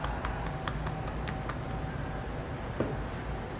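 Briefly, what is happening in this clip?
Steady low hum of a shop's machinery, with scattered light clicks and knocks as small rice-cake cubes are set onto the waffle.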